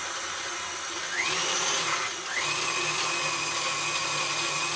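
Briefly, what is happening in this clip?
KitchenAid Classic stand mixer running under load as it mixes a stiff quark dough.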